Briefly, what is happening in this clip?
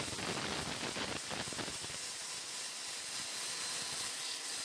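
Band saw running and cutting through a wooden board, turning it to cut out a circle.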